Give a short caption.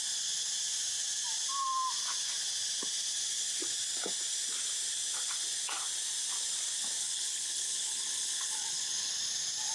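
A steady high insect chorus.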